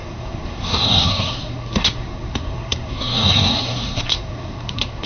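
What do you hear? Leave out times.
Snap-off utility knife blade drawn again and again along a metal ruler, cutting through thick grey chipboard.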